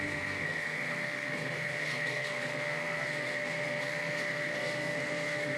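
A machine running steadily: a constant whine over an even hiss, cutting off suddenly at the end.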